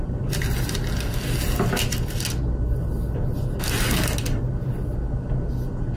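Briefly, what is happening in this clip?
Metal offset spatula scraping under baked cookies on a parchment-lined baking sheet, three brief scrapes.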